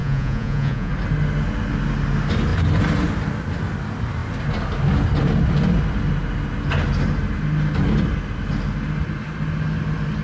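Rear-loader garbage truck engine running steadily while its bin lifter tips wheelie bins into the hopper. The loudest is a clatter about two and a half seconds in, followed by several smaller knocks of bins and rubbish.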